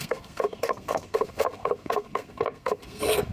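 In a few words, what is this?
knocking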